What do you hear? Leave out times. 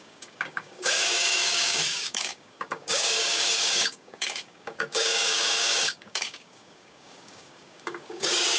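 Cordless drill-driver backing screws out of a metal equipment case.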